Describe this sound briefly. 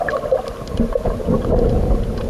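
Muffled underwater sound heard through an action camera's waterproof housing: irregular low thumps and small clicks from moving water and the snorkeler's strokes, over a faint steady hum.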